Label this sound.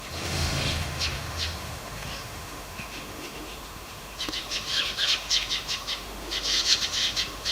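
sparrow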